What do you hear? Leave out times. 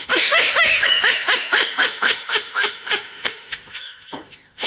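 Laughter in quick, high-pitched bursts, in three runs with short pauses between them.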